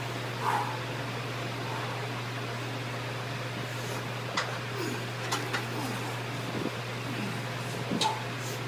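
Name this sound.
ventilation hum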